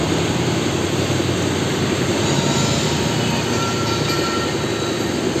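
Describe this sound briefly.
Large diesel coach engine idling steadily, a low, even rumble.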